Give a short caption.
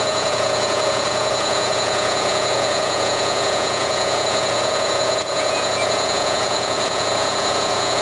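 Bridgeport milling machine running, its precision boring head turning in the bore of a 1980 Yamaha DT100 two-stroke cylinder and taking a boring cut: a steady high-pitched machine whine made of several held tones.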